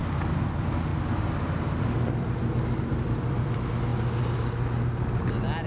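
Sports car engines running steadily at low revs in a slow-moving line of cars.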